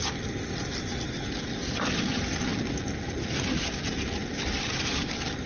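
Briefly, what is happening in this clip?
Crinkling, rustling and scraping of something handled close to the microphone, with scattered sharp clicks and crackles over steady low background noise.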